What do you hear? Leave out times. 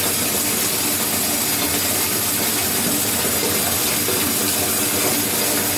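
Steady rush of running water in a bathtub where two rats are swimming.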